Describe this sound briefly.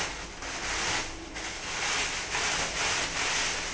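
Thin plastic bag rustling and crinkling as it is pulled out and handled.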